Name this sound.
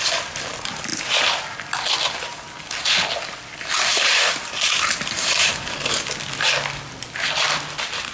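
handling noise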